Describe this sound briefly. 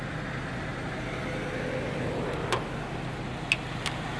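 Road traffic outdoors: steady vehicle noise.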